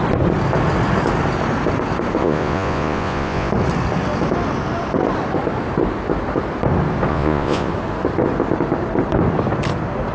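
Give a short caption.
Aerial fireworks shells bursting in an irregular string of sharp bangs and pops, some bunched in quick clusters, over steady background noise.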